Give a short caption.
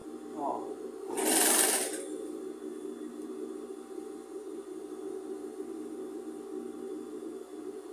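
Industrial sewing machine's motor humming steadily while switched on.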